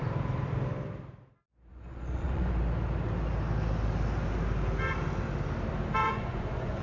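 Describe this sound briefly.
Busy street traffic heard from a moving motorbike: a steady engine hum with a few short horn toots from vehicles in the traffic.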